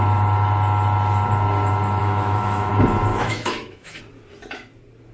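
The 100 V electric motor of a BL502-100 tyre changer running with a steady hum as its turntable turns a tyre off the wheel rim, then stopping about three seconds in, with a few clunks as it stops.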